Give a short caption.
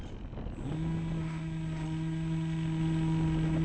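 EasyStar RC plane's brushless electric motor and propeller, heard from the onboard camera.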